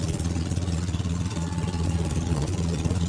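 Engine of a motorized outrigger boat (bangka) running steadily under way, a loud, low, even drone, with rushing wind and water noise over it.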